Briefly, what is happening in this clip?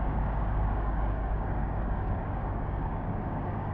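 Pickup truck driving on a road.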